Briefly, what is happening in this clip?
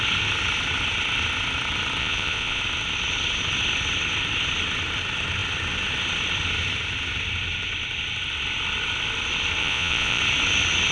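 Small aircraft engine and propeller running steadily in flight, mixed with wind rushing past the microphone.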